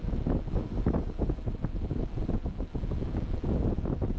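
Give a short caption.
Wind buffeting the microphone of a handlebar-mounted action camera on a motorcycle being ridden at road speed, a loud, uneven rumble and flutter that buries the engine.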